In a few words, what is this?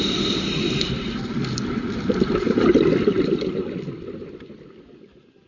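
water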